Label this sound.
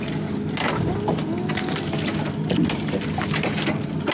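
crab pot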